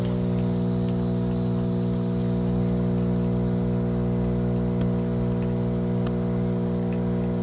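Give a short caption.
Steady low electric hum with an even pitch, with a few faint ticks scattered through it.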